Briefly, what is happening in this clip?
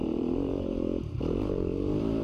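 Yamaha WR250F's four-stroke single-cylinder engine revving up and down as the bike is ridden, the throttle opened and closed over and over.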